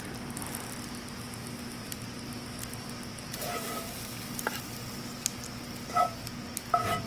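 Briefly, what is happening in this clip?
Wooden spatula scraping pulled mushroom out of a skillet.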